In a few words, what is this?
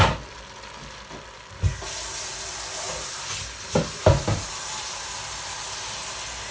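stirring pot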